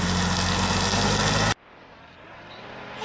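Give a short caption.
Off-road 4x4's engine working under heavy throttle, its pitch rising and falling as the revs change.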